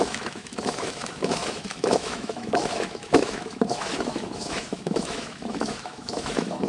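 Hands rubbing and squeezing salted, wet pieces of chopped cactus in a stainless steel bowl: an uneven run of crunches, crackles and rustles as the pieces are worked against each other and the metal.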